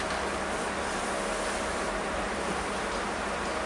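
Steady background hiss with a faint hum and no distinct events: room tone.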